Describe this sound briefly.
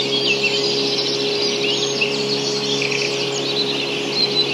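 Dawn chorus: many songbirds singing at once, with overlapping trills and chirps, over a faint steady hum.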